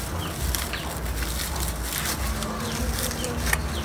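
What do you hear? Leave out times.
Dry banana leaves and banana fibre rustling and crackling as a leaf-wrapped heap of plantain is tied up by hand, over a steady low rumble.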